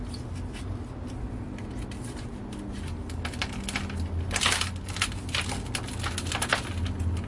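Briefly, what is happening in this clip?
Small hand tool digging and scraping through potting soil and bark dust in a planter, with gloved hands pulling out plants.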